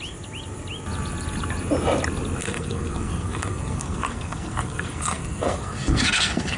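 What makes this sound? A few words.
mortar and pestle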